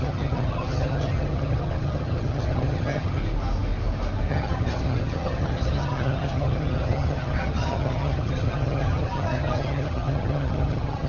Soundscapes > Indoors
Greek ferry boat third class lounge atmosphere 2m
Third-class lounge atmosphere field recording on a ferry boat in the Mediterranean Sea. Engine drone, as well as some passenger voices, can be heard in this Greek ferry boat.
atmosphere, lounge, boat, sounds